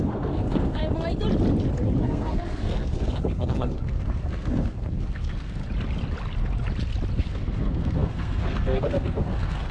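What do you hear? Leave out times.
Wind buffeting the camera microphone as a steady low noise, over water sloshing and splashing around legs wading through shallow sea water.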